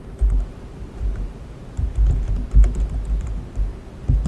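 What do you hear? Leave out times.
Typing on a computer keyboard.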